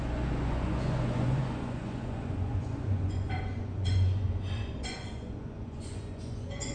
Villavicencio, Meta, Colombia - Hora de Almuerzo en casa de Doña Ángela
La hora de almuerzo en casa de Doña Ángela.